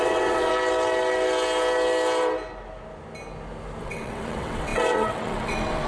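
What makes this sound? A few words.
freight train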